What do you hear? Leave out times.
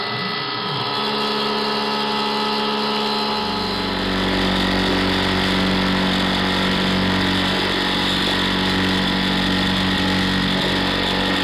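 Tormach CNC milling machine cutting metal with an end mill: a loud, steady spindle-and-cutting whine made of several steady tones.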